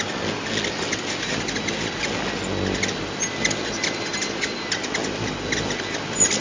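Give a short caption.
Ruby-throated hummingbirds around busy feeders giving short, high, squeaky chips and twittering chatter, scattered throughout, with one louder burst of chatter late on.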